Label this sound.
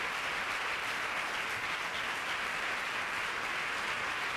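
applause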